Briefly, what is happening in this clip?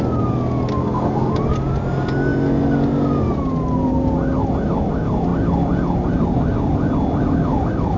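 Police car siren: two slow rising-and-falling wail cycles.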